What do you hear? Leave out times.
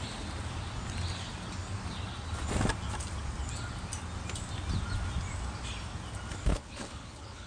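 Outdoor ambience: a steady low rumble and rushing noise, with scattered faint high chirps and a few sharp clicks.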